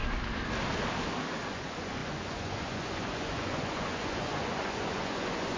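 Steady rush of a small mountain stream and waterfall, swelling about half a second in and then holding even.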